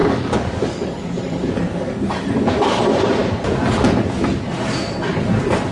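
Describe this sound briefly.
Nine-pin bowling balls rolling down several lanes at once.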